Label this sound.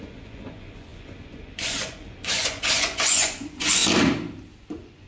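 cordless drill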